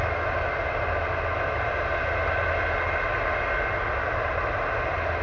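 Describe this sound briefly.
Claas Lexion combine harvesters threshing rye: a steady drone of engines and threshing gear with a deep hum underneath.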